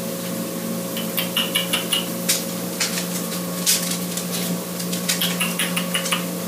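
A puppy's claws clicking and ticking irregularly on a hardwood floor as it walks about, over a steady low hum.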